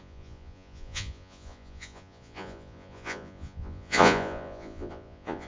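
Stainless steel grill grates of a Weber Genesis II gas grill clanking and scraping against the grill body as they are lifted out with metal tongs. There is a string of light knocks, and one loud ringing clank a little after four seconds in.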